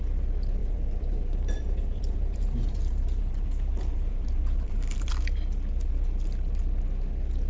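Steady low drone of a houseboat's engine, with a few faint clicks about the middle.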